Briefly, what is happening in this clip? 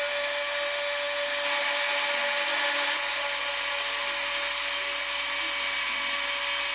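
Hobby CNC router's spindle running at a steady high whine while its bit mills a relief into wood.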